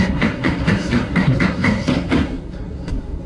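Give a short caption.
Lie-Nielsen router plane paring a wooden tenon. After a quieter stretch of handling with scattered clicks.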